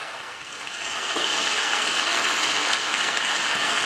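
Audience applauding, the clapping swelling about half a second in and then holding steady.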